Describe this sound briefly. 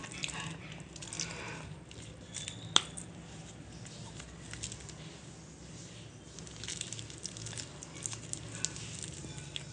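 Handling noise from a small plastic doll and its fabric clothes: scattered soft rustles and light clicks.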